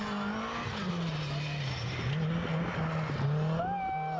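Ford Escort Mk2 rally car's engine working on a gravel stage, the revs dropping for a bend and then climbing again as it is driven sideways through it, with gravel noise from the sliding tyres. A brief higher held tone sounds about four seconds in.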